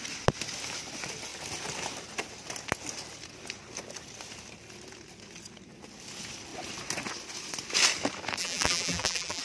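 Dry leaves and grass crackling and rustling as someone moves through dry undergrowth, with a few sharp clicks early on and louder bursts of brushing near the end.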